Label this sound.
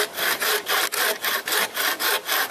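bow saw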